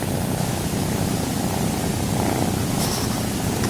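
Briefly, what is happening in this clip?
13-week-old Maine Coon kitten purring steadily, close to the microphone.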